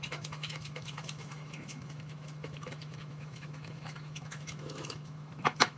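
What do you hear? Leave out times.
Mealtime eating sounds: scattered sharp clicks of tableware against bowls and some chewing, over a steady low hum.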